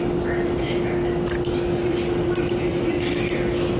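A steady low electrical hum with faint hiss, broken by a few soft, sharp clicks, several coming in quick pairs, from about one and a half seconds in.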